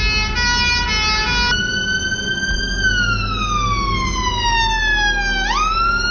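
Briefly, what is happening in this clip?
Emergency vehicle siren over a low rumble. It sounds a held tone.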